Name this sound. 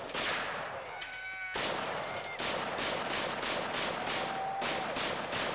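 rifle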